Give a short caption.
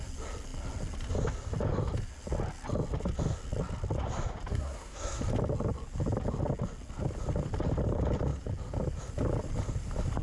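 Yeti SB150 mountain bike riding fast down a rough dirt singletrack: wind buffeting the camera's microphone over a continuous rattle and clatter of the bike and tyres hitting bumps.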